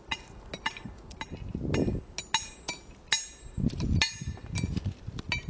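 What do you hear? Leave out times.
Footsteps on railway track ballast: loose stones crunching and clinking sharply with each step.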